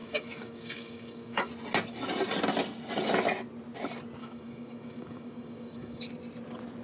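A steady low hum with a few sharp clicks and knocks; the loudest knock comes a little over one and a half seconds in. About a second of rustling follows.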